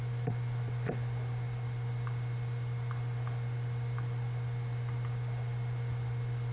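Steady electrical hum under two sharp clicks of computer input, about half a second apart, near the start, followed by a few faint ticks as a class name is typed and a dialog clicked through.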